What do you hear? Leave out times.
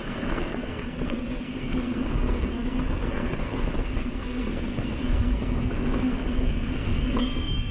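Wind rushing over the microphone and tyres rolling on dirt and loose rock as a mountain bike descends fast.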